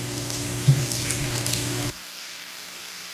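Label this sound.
sound system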